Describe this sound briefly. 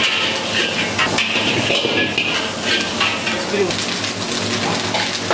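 Stir-frying in a wok: rice sizzles steadily while a metal spatula scrapes and clanks against the wok, tossing the fried rice with frequent sharp knocks.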